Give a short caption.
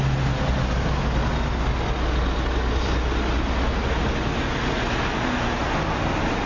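Steady city street traffic noise: a constant rumble of road vehicles, with engines passing by now and then.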